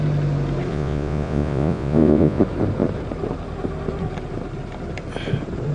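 A vehicle's engine running as it drives along, with road rumble and wind noise on the microphone. There is a louder rough burst of noise about two and a half seconds in.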